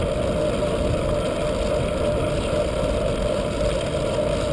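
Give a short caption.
Wind rushing over a bike-mounted or helmet camera mixed with mountain-bike tyres humming on asphalt during a fast descent.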